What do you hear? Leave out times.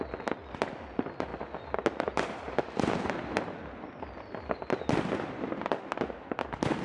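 New Year's fireworks and firecrackers going off all around in a dense, irregular barrage of bangs and crackles.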